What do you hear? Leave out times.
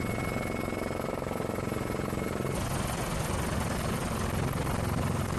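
Helicopter in flight.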